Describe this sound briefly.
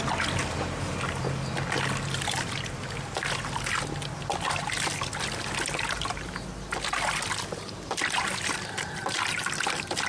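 Soapy water sloshing and splashing in a plastic basin, in uneven bursts, as hands scrub and rinse a baby monkey.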